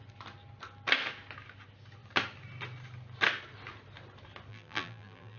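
Coil of flexible silicone neon LED strip being handled and wound by hand, the loops knocking and rubbing together: four sharp taps, the loudest about half a second in, over a low steady hum.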